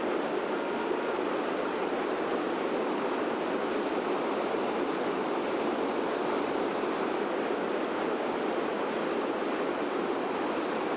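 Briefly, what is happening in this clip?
Whitewater rapids: a loud, steady rush of churning river water.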